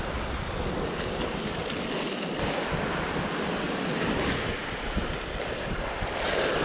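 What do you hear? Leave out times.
Waves breaking and washing along a rocky shore, with wind buffeting the microphone.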